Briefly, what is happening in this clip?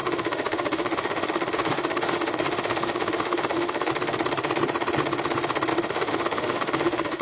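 Electric sewing machine running steadily, stitching through coiled fabric-wrapped rope.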